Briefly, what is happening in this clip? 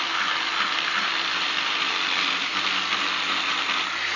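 Handheld electric buffer with a polishing wheel running against a polished aluminum trailer rail: a steady motor whine under the scrub of the wheel on the metal.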